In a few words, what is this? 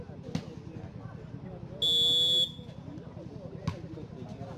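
whistle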